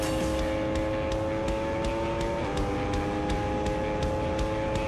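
Yamaha YZF-R1M's crossplane inline-four with an Akrapovic exhaust, pulling at full throttle with its note rising steadily. About two and a half seconds in, the note dips briefly for a quick upshift from fourth to fifth, then keeps climbing. A heavy rush of wind noise is mixed in.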